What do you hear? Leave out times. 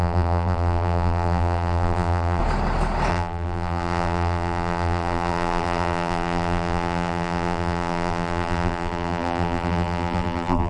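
Caterpillar 140G motor grader's diesel engine running steadily, its note dipping briefly a few times while the hydraulics raise and angle the front plow blade.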